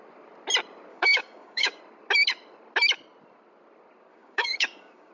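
Peregrine falcon calling: a run of five harsh calls, about two a second, then a quick pair near the end.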